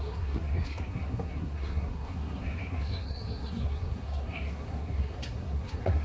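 Birds chirping, with short whistled calls at the start and again about three seconds in, over a steady low hum. Underneath are light clicks and scrapes of fingers mixing rice on steel plates, and chewing.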